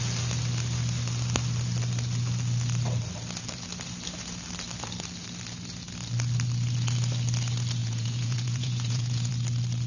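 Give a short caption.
Butter sizzling as it melts in a hot non-stick wok, with light scrapes and taps of a spatula scooping more butter from a plastic tub into the pan. The sizzle gradually eases.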